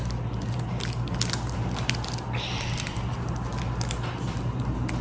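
Fingers picking at the tape-wrapped packaging of a small die: scattered small crackles and clicks, over a steady low hum.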